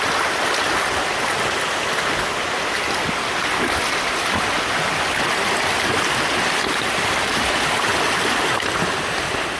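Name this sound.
waterfall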